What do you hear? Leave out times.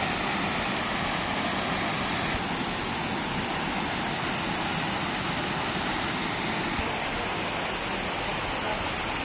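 Waterfall pouring into a pool.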